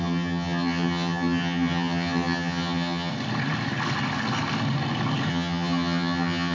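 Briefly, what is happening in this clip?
Heavy rain falling, with water gushing from a spout and splashing into an overflowing metal tub: a steady, unbroken noise.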